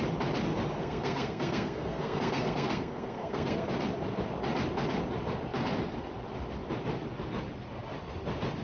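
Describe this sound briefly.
A long JR Freight container train's flat wagons rolling across a railway bridge: a continuous heavy rumble with the wheels clacking rapidly and repeatedly over the rail joints.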